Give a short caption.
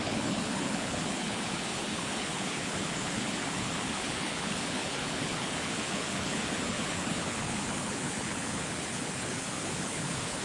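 A few low thumps.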